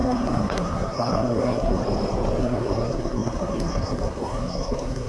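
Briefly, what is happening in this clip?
Rural outdoor ambience.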